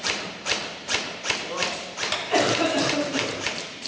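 Airsoft guns firing single shots, a string of sharp cracks at an irregular two to three a second, with a voice briefly about halfway through.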